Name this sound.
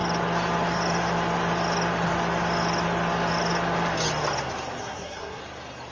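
vehicle engine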